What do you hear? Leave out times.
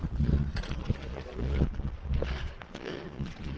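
Wind and handling noise on a handheld camera's microphone, with a jacket rubbing against it, under indistinct voices. Scattered short knocks and scuffs run through it.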